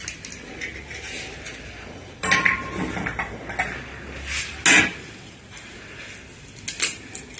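Eggs cracked one by one against the rim of a metal mixing bowl: a few sharp knocks with the crackle of breaking shell, the loudest about four and a half seconds in.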